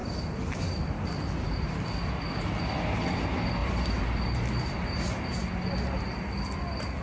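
A cricket chirping in short, evenly spaced, high-pitched chirps, over a steady low rumble.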